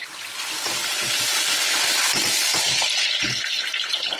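Tandoori chicken wings and their sauce sizzling in a hot wok as a spatula stirs and tosses them, with a few soft knocks of the spatula against the pan. The sizzle swells about halfway through and then eases.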